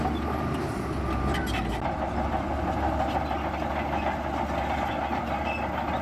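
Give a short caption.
Shantui DH17C2 bulldozer's diesel engine running steadily under load as it works sand, with scattered clanks from the machine.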